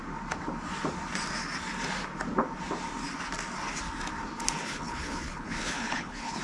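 Pages of a hardcover cookbook being turned by hand: faint paper rustling with a few soft ticks as the pages flip and settle, over a thin steady background tone.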